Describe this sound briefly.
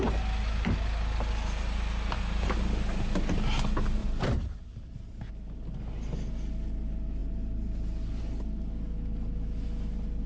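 Inside an Alfa Romeo 159 with its engine running: a few sharp clicks.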